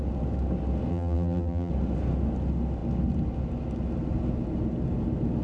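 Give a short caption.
Car engine running steadily under way with road noise from the tyres, heard from inside the car.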